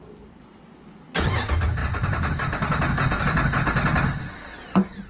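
Jeep Wrangler TJ's 4.0-litre inline-six turned over by its starter motor for about three seconds during a compression test, starting suddenly and ending with a falling whine as the starter spins down. A sharp click follows soon after.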